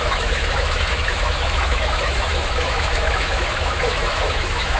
refrath, stadtpark, holzbrücke - refrath, stadtpark, unter holzbrücke
morgens an kleinem bach unter holzbrücke, das gluckern und plätschern des wassers ein fussgänger überquert die brücke
soundmap nrw - social ambiences - sound in public spaces - in & outdoor nearfield recordings